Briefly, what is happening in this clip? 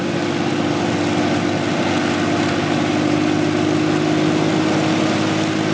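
Two Rolls-Royce Merlin V12 aero engines, a Merlin 500/29 and a Merlin XX, running together on ground trailers with their propellers turning. The engine note is loud and steady, shifting pitch a few times.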